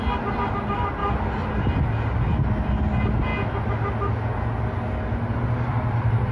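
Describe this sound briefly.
Vehicle horns from a line of passing cars and trucks honking over and over, several at different pitches sounding together in short and long blasts, over the steady rumble of road traffic.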